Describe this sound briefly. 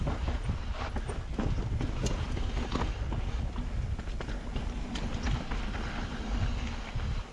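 Enduro mountain bike ridden fast down a rough trail: wind buffets the microphone, the tyres roll over dirt and stones, and the bike clatters and knocks over the bumps.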